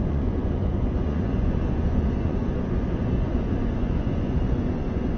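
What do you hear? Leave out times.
Airbus A321 jet engines heard from inside the cabin over the wing during the takeoff roll.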